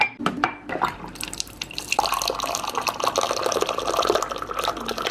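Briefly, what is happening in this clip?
Clinks and knocks of kitchenware being handled.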